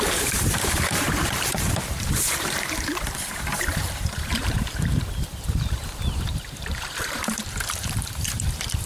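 Wet, weighted cast net handled on grass. It is set down with a thump about half a second in, then gives scattered clicks and rustles as fish are picked out of the mesh.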